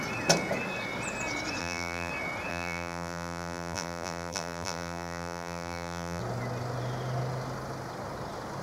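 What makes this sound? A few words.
level crossing alarm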